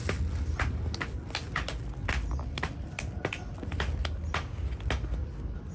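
A run of sharp, irregular clicks and ticks, roughly three to four a second, that stops about a second before the end.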